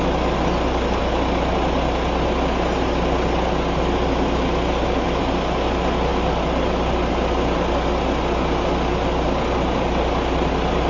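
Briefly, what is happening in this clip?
Scania coal-hauling truck's diesel engine running steadily as its side-tipping trailer is raised to dump its load.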